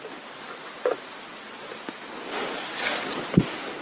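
Plastic construction-toy beams and columns handled and fitted together: a few faint clicks, a light scraping rustle, then a sharper knock near the end, the loudest sound.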